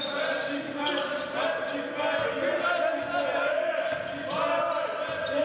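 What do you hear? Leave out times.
Live basketball play in an echoing gym: a ball dribbling and bouncing on the hardwood floor in quick knocks, under steady voices and shouts from players and the crowd.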